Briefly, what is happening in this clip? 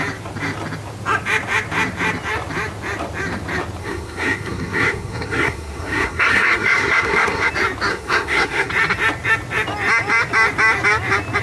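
Ducks and geese calling.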